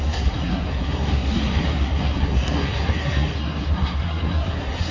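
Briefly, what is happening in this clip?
Double-deck Amtrak Superliner passenger cars rolling slowly past on the rails, with a steady low rumble of wheels on track.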